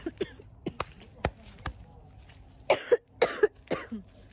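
A woman coughing three times, about three seconds in, after a few sharp light clicks.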